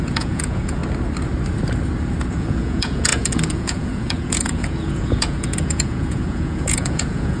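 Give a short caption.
Scattered light metal clicks and clinks of a combination wrench and nuts on a double-nutted intake plenum stud being worked back into the cylinder head, over a steady low background hum.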